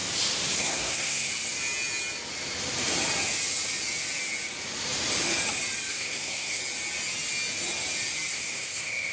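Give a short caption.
Automatic facial-mask cartoning machine running.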